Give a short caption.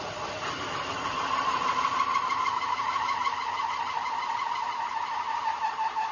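Cordless drill driving a 3 3/4-inch hole saw into a steel car hood.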